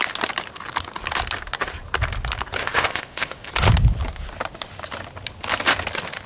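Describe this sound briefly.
Potato chip bag crinkling and crackling as it is handled and cut open along its seam with scissors.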